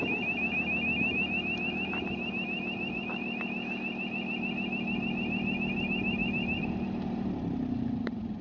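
Kubota three-cylinder diesel of a mobile lighting tower running steadily, with a rapid repeating high chirping warning alarm sounding while the hydraulic mast is lowered. The alarm stops a couple of seconds before the end, and the engine note shifts slightly just after.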